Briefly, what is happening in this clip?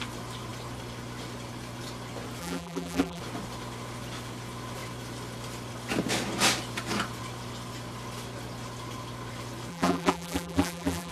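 Aquarium water running steadily with a low equipment hum, broken by short splashy clusters as large fish hit the surface to take floating pellets.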